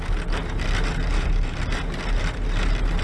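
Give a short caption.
Vehicle cabin noise while driving on a sandy dirt road: engine and tyre noise with a deep rumble and frequent knocks and rattles from the rough track.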